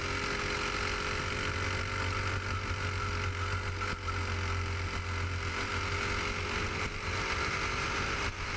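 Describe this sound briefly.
Clone-class racing kart's single-cylinder four-stroke engine running hard under race load, heard from on board.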